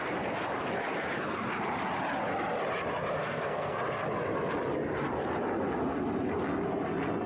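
MiG-17's Klimov VK-1 turbojet engine running loudly as the jet passes low and climbs away, its pitch falling as it goes by about one and a half seconds in.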